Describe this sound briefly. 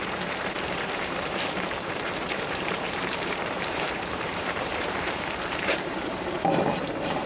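Kimchi and pork stew sizzling and bubbling on a cast-iron cauldron-lid griddle, a steady hiss, with metal tongs and utensils clacking against the lid now and then.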